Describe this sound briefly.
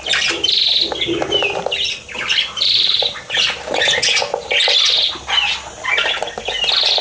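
Budgerigars chirping and chattering.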